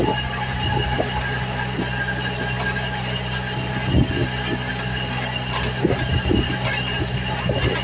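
Small well-drilling rig running: its electric motor and belt-driven gear drive humming steadily, with a few short knocks in the second half.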